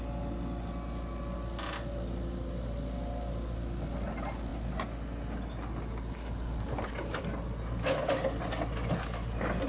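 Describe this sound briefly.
Hitachi tracked excavator's diesel engine running steadily as its bucket shifts felled logs.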